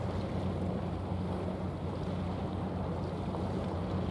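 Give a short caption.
Steady low engine drone of a passing general cargo ship, with a haze of wind and water noise over it.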